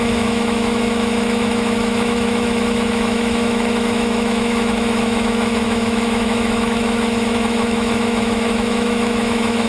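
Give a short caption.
Electric motors and propellers of a camera drone hovering, heard through its onboard camera: a steady hum over a rushing noise.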